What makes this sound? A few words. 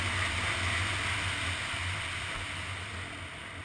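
dirt bike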